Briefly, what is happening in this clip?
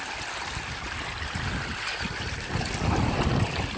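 Floodwater rushing and lapping along a road edge, described as really raging, with a few louder low bumps.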